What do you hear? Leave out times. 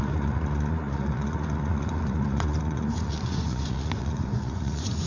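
Steady low rumble inside a car's cabin, with a few faint clicks as trading cards are handled.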